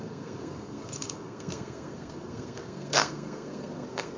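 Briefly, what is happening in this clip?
A sheet-mask sachet being handled and worked open by hand: scattered crinkles and small clicks.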